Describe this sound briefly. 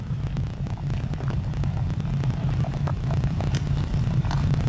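Jeep Cherokee Trailhawk engine running at low speed as the SUV crawls over rocks, a steady low hum with scattered crunches and knocks from the tyres on stones.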